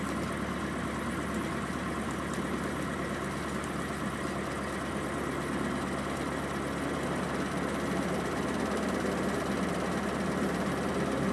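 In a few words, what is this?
aircraft engine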